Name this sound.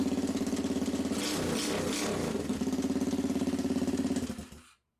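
minibike engine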